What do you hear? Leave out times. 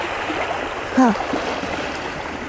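Steady rush of sea water washing over the shore rocks.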